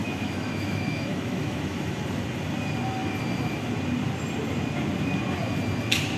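Steady rumble of a train running through a railway station, with a faint high whine over it and a brief high squeal near the end.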